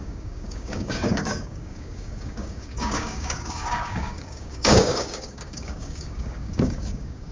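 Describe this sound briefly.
Scrap metal being unloaded by hand off a wooden trailer deck: pieces scraping across the boards and clanking as they are thrown onto the ground.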